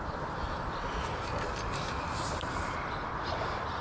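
Steady outdoor background noise, mostly a low rumble, with a few faint clicks and one brief high chirp a little past halfway.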